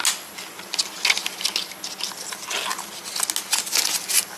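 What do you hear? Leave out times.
Thin plastic film crinkling and crackling in irregular bursts, with scattered small clicks, as goggle tear-offs, a lens's protective film and the plastic lens and frame are handled.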